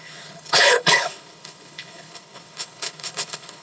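A girl coughing twice in quick succession, about half a second in.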